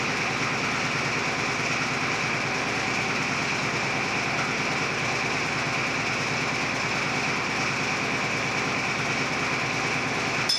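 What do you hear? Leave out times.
Hydraulic roof-bolting rig running steadily as it works a bolt into the rock roof of a mine gallery, a loud unbroken mechanical noise.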